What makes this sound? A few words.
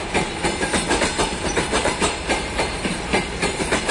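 passenger train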